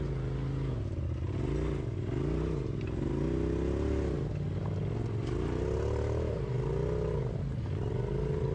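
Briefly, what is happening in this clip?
Polaris RZR Turbo side-by-side's engine revving hard in repeated rising and falling bursts as it crawls up a rock ledge, with some clatter of tyres on rock.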